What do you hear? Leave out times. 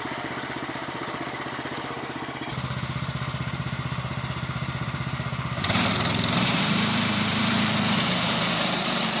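Portable band sawmill's small gasoline engine running.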